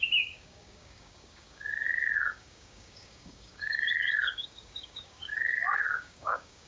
Sound effects > Animals
Änggårdsbergen 5 frogs 2 (cleaned)
Frogs, early morning, early summer. Frogs calling and spawning. Änggårdsbergen, Göteborg. Cleaned from hiss in Audacity (and the original recording is under same name - "cleaned")
ambience, birds, field-recording, frogs, nature